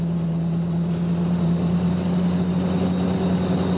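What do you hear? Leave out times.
Lada four-cylinder engine held at steady high revs while it drives a hydraulic gear pump that powers the wheels. It is working under heavy load, and the drone grows slowly louder.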